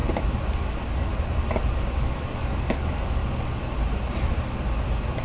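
Low steady hum of microphone and room noise, with a few faint isolated clicks.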